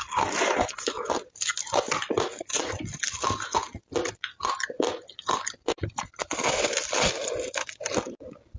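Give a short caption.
Ice being chewed up close to the microphone: loud, dense crunching and crackling of shaved ice and chunks of frozen ice, with short pauses between mouthfuls.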